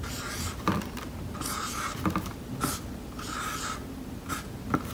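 Dry-erase marker writing on a dry-erase board: a faint series of short strokes as the letters are drawn one after another.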